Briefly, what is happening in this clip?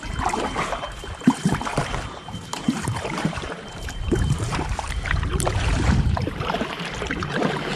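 Kayak paddling on calm river water: paddle blades dipping and pulling, with drips and trickling water.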